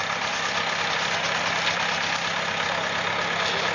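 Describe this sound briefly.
Small four-wheel tractor's engine running steadily as it pulls a potato digger through the soil, mixed with the clatter of the digger's shaking sieve.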